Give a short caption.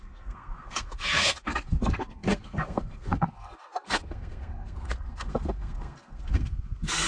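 Wooden battens knocked and shifted about on a workbench, with a few short rasping bursts.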